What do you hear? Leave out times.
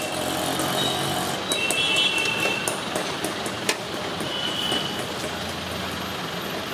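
Street traffic: vehicles running past, with a few short high tones and scattered light clicks.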